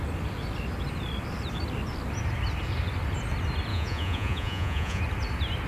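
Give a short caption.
Airbus A340 airliner's four jet engines running with a steady rumble and hiss as it rolls along the runway, with faint high chirps over it.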